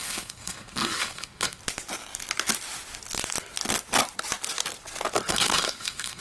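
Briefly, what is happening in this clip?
A cardboard parcel being torn open by hand: irregular rips and crinkles of packing tape and cardboard.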